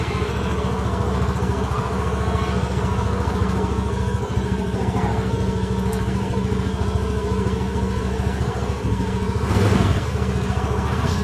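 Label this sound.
engine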